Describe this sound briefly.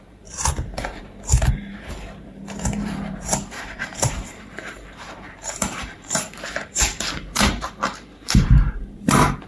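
A knit running shoe and its laces being handled: rustling with scattered clicks and knocks.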